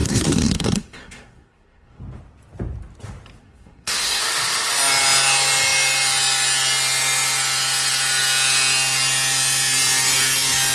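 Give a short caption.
Cordless angle grinder with an abrasive disc grinding metal.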